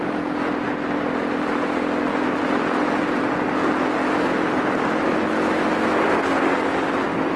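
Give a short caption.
Supermoto motorcycle engine running at a steady cruise under a rush of wind noise.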